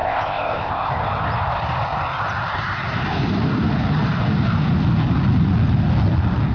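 F-16 fighter jet's engine running on afterburner as it rolls down the runway and lifts off: a loud, steady roar.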